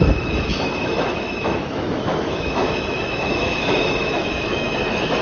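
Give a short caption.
New York City subway train in the station, its wheels squealing on the rails.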